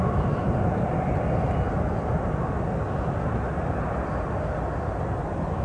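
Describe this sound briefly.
The steady, slowly fading rumble of a receding Pilatus PC-24 twin-turbofan business jet.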